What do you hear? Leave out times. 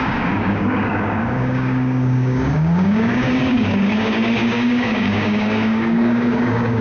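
Supercar engines accelerating hard past the listener.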